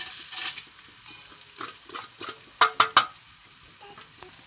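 Dried red chillies tipped into hot oil and fried onions in a metal kadai, sizzling, with a metal spoon scraping and stirring. About three seconds in come three sharp ringing metallic clanks, the loudest sounds.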